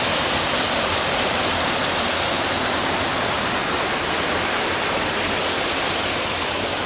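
Steady rush of a waterfall and river water pouring over rock, easing slightly toward the end.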